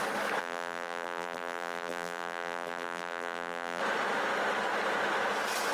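Steady noise of road traffic queued at a closed level crossing.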